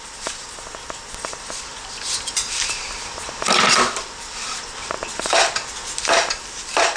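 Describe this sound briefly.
Chinese cleaver chopping a tomato on a wooden cutting board.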